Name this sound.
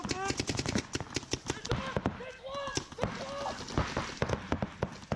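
paintball marker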